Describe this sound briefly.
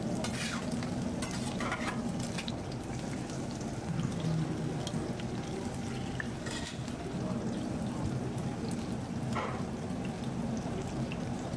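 Battered vegetables and egg frying on a flat metal griddle, sizzling steadily.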